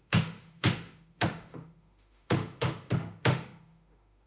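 Open hand slapping a raw beef steak on a wooden cutting board. About eight sharp, loud slaps come in two quick runs with a short pause about two seconds in.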